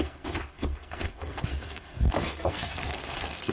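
Cardboard keyboard box being opened and handled, then a keyboard in a plastic bag lifted out of it, the plastic crinkling, with a few light knocks about halfway through.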